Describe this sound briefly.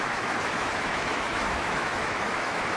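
Concert audience applauding.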